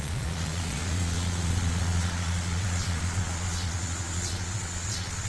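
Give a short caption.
Road traffic.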